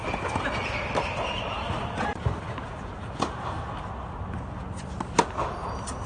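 Tennis balls struck by rackets and bouncing on a hard indoor court during a doubles rally: a handful of sharp hits a second or more apart, the loudest one late on.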